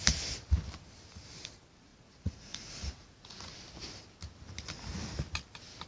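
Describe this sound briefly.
Plastic fashion dolls being handled and moved on carpet: soft rustling with scattered light clicks and taps.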